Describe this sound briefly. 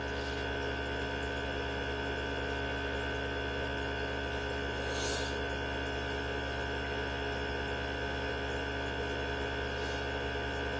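Mini benchtop centrifuge running steadily at speed, its small motor giving a constant hum with several steady tones as it spins tubes of cow blood to separate the components.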